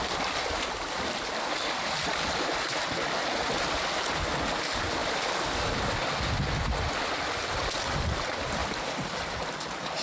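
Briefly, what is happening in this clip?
Muddy water splashing and sloshing as African elephants wade and wallow in a waterhole, with wind buffeting the microphone in irregular low gusts.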